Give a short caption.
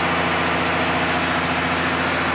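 Freshly overhauled Hino K13C inline-six diesel running on its test stand, a steady idle.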